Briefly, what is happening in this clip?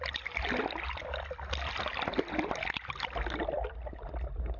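Wind rumble and rushing water on an action camera fixed to a windsurf rig under sail.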